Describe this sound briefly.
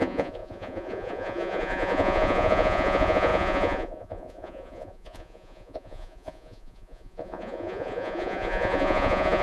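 Electric domestic sewing machine stitching a seam on a short stitch in three runs, starting and stopping between them as the fabric is turned around a curve.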